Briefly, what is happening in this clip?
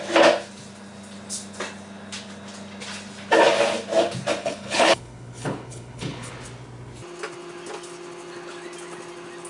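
A metal rod scraping and prying against a diecast model car body as it is levered apart.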